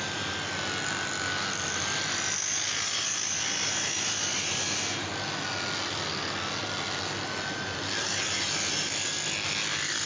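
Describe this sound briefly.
Electric sheep shears running and cutting through a sheep's wool: a steady motor whine that wavers as the cutter bites, with a rasping chatter of clipped fleece.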